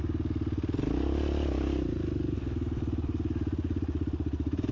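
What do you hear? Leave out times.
Yamaha Raptor 700 sport quad's single-cylinder four-stroke engine running under load while being ridden on a dirt track, its revs rising and falling several times through acceleration and turns.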